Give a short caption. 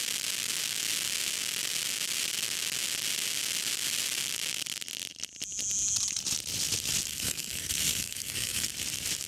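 Firework fountain burning, a steady hiss of its spark jet.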